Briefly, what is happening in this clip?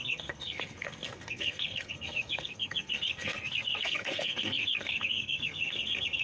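A brood of young chicks peeping continuously, many rapid high chirps overlapping one another, with scattered light clicks as they peck at feed in a plastic feeder tray.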